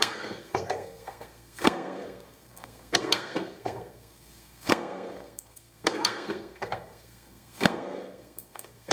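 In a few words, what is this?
knocks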